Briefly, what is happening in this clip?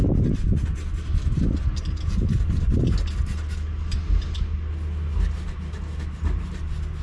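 Hands rubbing and smoothing pond underlay fleece over the pond floor: a scratchy rustle.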